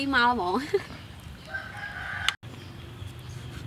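A rooster crows once, briefly and steadily, and is cut off suddenly a little past halfway. A low, steady background noise follows.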